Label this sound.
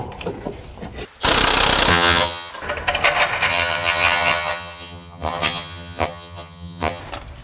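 impact wrench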